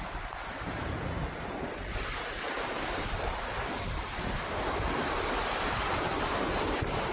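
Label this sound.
ocean waves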